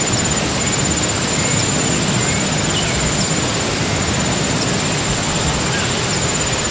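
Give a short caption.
Insects chirring in a steady, high-pitched, unbroken drone over an even background hiss.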